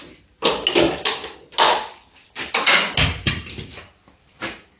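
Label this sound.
butane torch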